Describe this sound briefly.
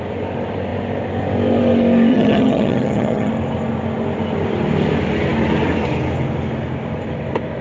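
Motor vehicle engines swelling and fading several times, as of vehicles passing by.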